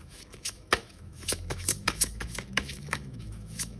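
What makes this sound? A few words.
playing cards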